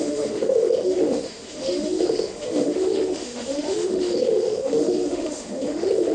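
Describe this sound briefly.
A flock of Alföldi-Körösi tumbler pigeons cooing, many overlapping coos with no break.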